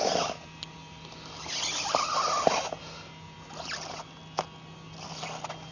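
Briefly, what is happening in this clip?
A razor knife slitting an Armaflex closed-cell foam pipe-insulation tube lengthwise by hand.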